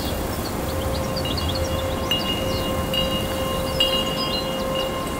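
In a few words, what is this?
chimes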